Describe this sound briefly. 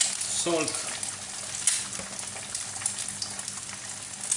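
Eggs frying in hot cooking oil in a nonstick wok.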